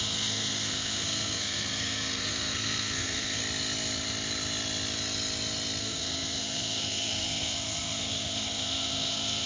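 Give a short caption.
Small engine of a backpack power sprayer running steadily at one speed, a droning whine with a strong high hiss, slowly growing fainter.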